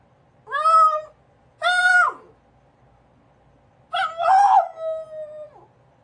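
French bulldog howling in four pitched calls: a short falling one at the start, two brief rising calls about a second apart, and a longer wavering one near the end.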